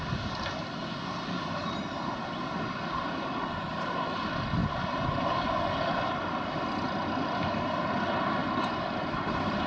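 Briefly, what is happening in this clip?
Class 59 diesel locomotive's two-stroke EMD engine droning steadily as it approaches with a freight train, growing slowly louder.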